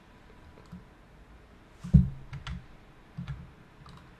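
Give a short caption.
Scattered clicks of a computer mouse and keyboard, about nine in all, each with a low thud.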